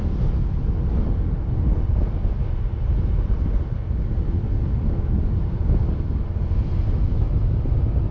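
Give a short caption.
Steady wind rumble buffeting the microphone of a camera carried on a moving motor scooter.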